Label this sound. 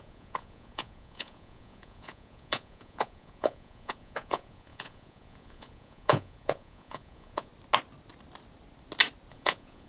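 slime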